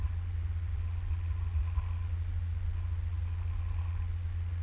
Sound effects > Other mechanisms, engines, machines
Desktop fan (side miced 10cm away) 64hz
Subject : A traditional "big" desktop tabletop fan. 3 bladed 25CMish blade to blade. Date YMD : 2025 July 23 Early morning. Location : France indoors. Sennheiser MKE600 with stock windcover P48, no filter. Weather : Processing : Trimmed and normalised in Audacity.
3-blade, air, buzz, Fan, FR-AV2, hum, humm, Hypercardioid, MKE-600, MKE600, near, noise, Sennheiser, Shotgun-mic, Shotgun-microphone, side-mic, Single-mic-mono, Tascam